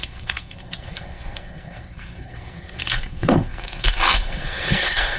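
A foil trading-card pack from a 2007 Upper Deck SP Rookie Threads football box being torn open and crinkled by hand. Quiet at first, then a run of sharp crackles in the second half.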